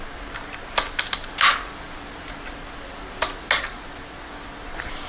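Computer keyboard keystrokes: a few separate key presses typing a short answer and hitting Enter, the loudest about one and a half seconds in and two more near the middle.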